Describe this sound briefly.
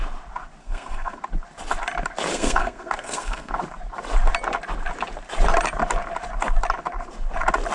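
Footsteps of a person walking on a dry grassy lakeshore path, with grass and low shrubs rustling against legs and clothing in an irregular stride.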